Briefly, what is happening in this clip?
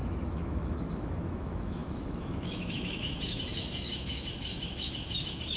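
A pair of rufous horneros singing their duet.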